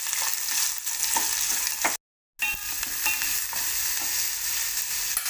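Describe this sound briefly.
Chopped onion sizzling in hot oil with mustard seeds, cumin, garlic and curry leaves in a stainless steel pot, stirred with a wooden spatula that scrapes lightly against the pan.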